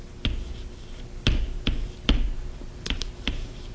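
Chalk tapping and scraping on a chalkboard while Arabic script is written by hand: about seven sharp, irregularly spaced taps with a light scratching between them.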